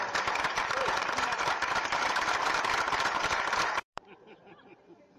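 Crowd applauding and cheering, many hands clapping with shouts and whoops over them. The sound cuts off suddenly near the end, leaving faint voices in a much quieter room.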